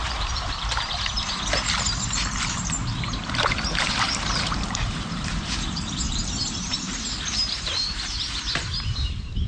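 Hooked trout splashing and thrashing at the pond's surface as it is reeled in to the bank, over a steady rumble of wind on the microphone.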